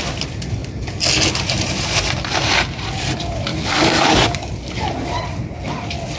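Leaves and branches of a bougainvillea bush rustling as they are handled, in about four short bursts.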